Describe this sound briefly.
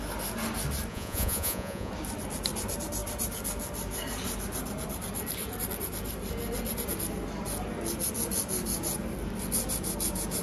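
A hand-held nail file rubbing back and forth over fingernails.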